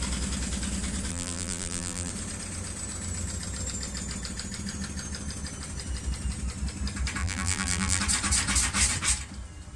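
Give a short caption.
Hotpoint AQXL105 washer-dryer drum spinning at high speed with a steady hum and high whine.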